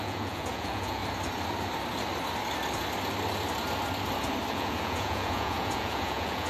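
Iyonada Monogatari sightseeing diesel railcar train moving past along the platform: a steady engine hum with running-gear and wheel noise, growing slightly louder.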